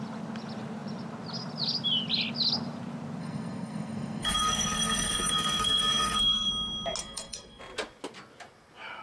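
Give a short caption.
Birds chirping in two short spells over a steady outdoor hum.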